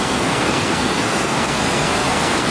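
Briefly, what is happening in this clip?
Mountain river rushing over rocks in whitewater rapids: a steady, even hiss of water.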